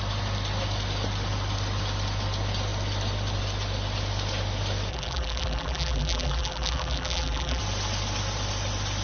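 John Deere 5615F tractor engine running steadily under load while its rear-mounted Joper rotary tiller churns the soil, a constant low hum with a dense crackling patter over it.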